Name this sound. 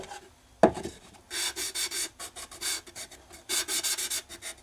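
rubbing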